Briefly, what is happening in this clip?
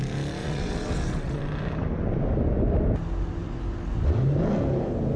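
Car engine revving.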